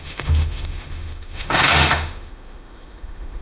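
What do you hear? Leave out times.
Small bench vise being handled.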